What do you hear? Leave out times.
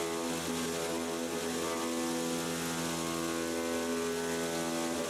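Kimla CNC router's oscillating-knife head running as it cuts a gasket sheet: a steady, even-pitched machine hum with a hiss over it.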